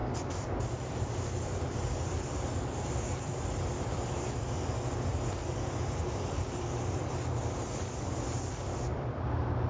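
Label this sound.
spray gun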